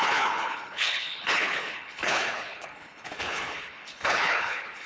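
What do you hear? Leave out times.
Badminton rackets striking a shuttlecock in a rally.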